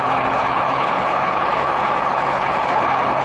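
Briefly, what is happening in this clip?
Flatbed tow truck's engine running steadily at idle.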